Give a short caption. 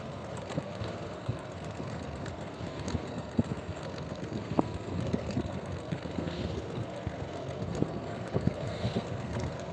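Vehicle engine running steadily while on the move, under a continuous rush of road and wind noise with scattered small knocks.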